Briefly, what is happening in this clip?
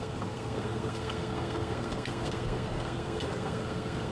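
Steady engine-like drone with a low hum and two constant tones, mixed with outdoor noise, and a few short sharp clicks now and then.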